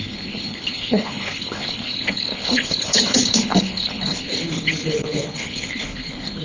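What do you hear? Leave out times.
Crickets chirping in a steady pulsed rhythm in the background.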